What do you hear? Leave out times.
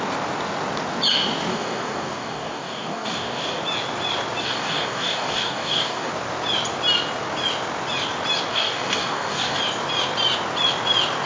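Small birds chirping in quick runs of short, high notes over a steady background hum of outdoor ambience.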